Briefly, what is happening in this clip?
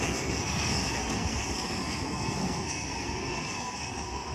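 Freight train of liquefied-gas tank wagons rolling past, steel wheels running on the rails with a steady rumble, a few clicks and a thin high-pitched ringing.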